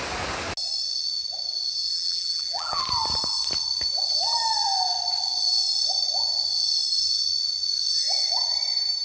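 Forest sounds: a steady high-pitched insect whine, with a wild animal giving repeated hooting calls, mostly short rising ones plus a couple of longer calls that slide down in pitch. A few sharp clicks about three seconds in.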